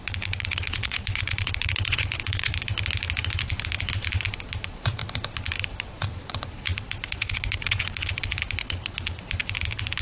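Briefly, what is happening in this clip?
Continuous fast typing on a KBDcraft Adam mechanical keyboard with a Lego-brick housing, lubed linear switches (Switch S² Engine) and dual-shot keycaps, its stabilizers given extra Permatex grease.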